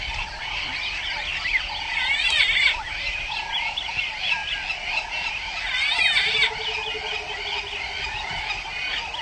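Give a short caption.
A chorus of many wild bushveld birds calling over one another.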